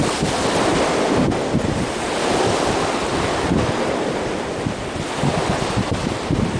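Small waves breaking on a sandy beach in strong wind, a steady wash of surf with gusts buffeting the microphone in uneven low thumps.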